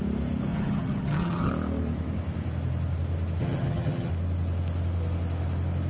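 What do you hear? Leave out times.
Vehicle engine running with a low, steady drone, heard from inside the cab while creeping along in slow traffic.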